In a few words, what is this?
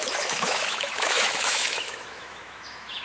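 fish splashing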